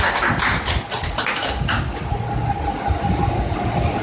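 A handful of irregular sharp clicks in the first second and a half, then a quieter room with a faint steady hum.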